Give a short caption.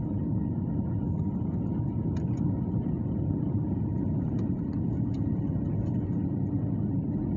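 Airliner cabin noise during the climb after take-off: the engines and rushing air make a steady, loud, low rumble, with a faint steady whine above it.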